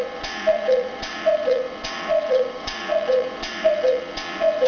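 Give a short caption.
Black Forest cuckoo clock calling the hour.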